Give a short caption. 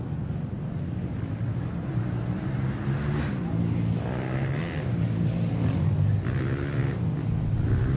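Several dirt bike engines revving hard, pitch repeatedly rising and falling, as the bikes are ridden up a rocky climb.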